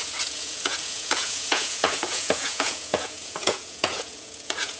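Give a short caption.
Fried rice sizzling on a teppanyaki griddle while metal spatulas chop and scrape through it in rapid, irregular clacks.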